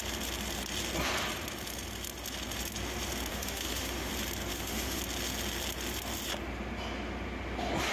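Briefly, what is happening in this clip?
Stick-welding arc burning overhead: a steady crackling hiss with a few louder flare-ups along the way.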